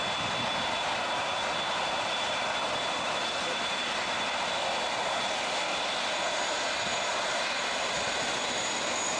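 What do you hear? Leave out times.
Emirates Airbus A380's four jet engines running as the airliner moves along the ground.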